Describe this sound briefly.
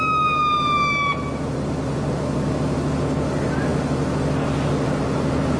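Several emergency vehicle sirens wailing at once, their pitches sweeping up and down and overlapping, over the steady low running of a heavy engine.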